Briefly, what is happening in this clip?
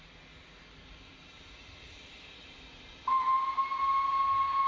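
Narrow-gauge steam locomotive's whistle.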